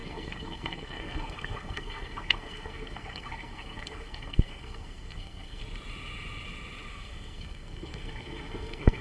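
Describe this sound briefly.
Muffled underwater sound picked up through a sealed action-camera housing.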